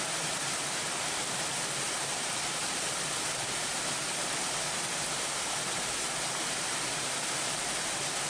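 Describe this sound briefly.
Stream cascading over a small waterfall into a pool.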